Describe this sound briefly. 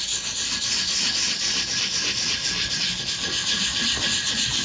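Hand wet-sanding of a primed metal model-truck body with sandpaper, a steady rubbing and scrubbing.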